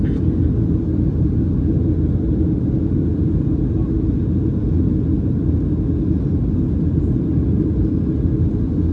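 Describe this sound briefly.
Boeing 737-700 cabin noise in flight: a steady low rumble of the CFM56-7B engines and airflow, heard inside the cabin from a window seat by the wing.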